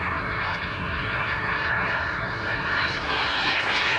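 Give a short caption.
Radio-controlled MB-339 jet model flying past, its jet whine and rush swelling and fading.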